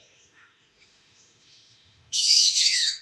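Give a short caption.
Small birds chirping.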